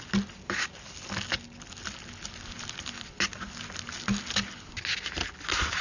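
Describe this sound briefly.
Foil lids of instant cup noodles being peeled back and crinkled, with wooden chopsticks scraping and stirring the noodles in the cups: a dense run of crackles and sharp little clicks.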